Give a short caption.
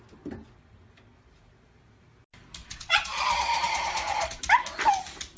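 Black-and-tan Shiba Inu vocalizing.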